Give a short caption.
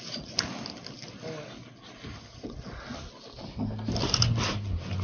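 Rustling and handling noises from a roll of foil-faced bubble-insulation roofing underlayment being unrolled and smoothed by hand.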